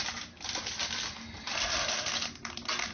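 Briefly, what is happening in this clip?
Foil Pokémon booster pack wrapper crinkling as it is torn open.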